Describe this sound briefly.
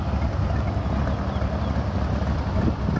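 Single-engine floatplane's piston engine and propeller running steadily at low taxi power on the water, a constant low drone.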